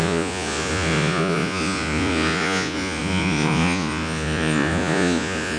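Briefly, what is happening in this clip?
Heavy diesel truck's engine brake (jake brake) firing, a loud pitched blatting that steps up and down with engine speed.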